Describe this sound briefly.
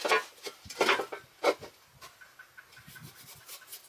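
Steel plow parts, a share and a moldboard cut from an old gas cylinder, being handled and fitted together on a wooden board: a handful of short scrapes and knocks.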